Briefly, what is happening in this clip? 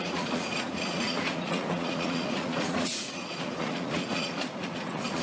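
Narrow-gauge steam train heard from inside its carriage: a steady rumble of wheels on the track.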